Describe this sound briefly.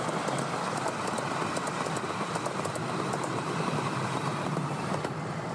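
Miniature steam locomotive, ELR 4-8-4 No.3, hauling a short rake of coaches past on the 10¼-inch-gauge track.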